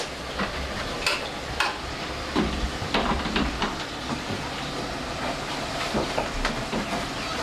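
Steady rushing hiss of a 17,000 BTU Mabru marine air conditioner running and pushing air through the cabin ducting and vents, with scattered knocks and clicks of handling and a louder knock near the end.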